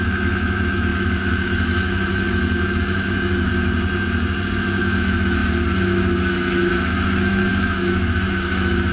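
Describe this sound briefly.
Heavy-lift quadcopter's electric motors and propellers running through a flight, heard from the camera on its own frame: a steady whine over a low rumble.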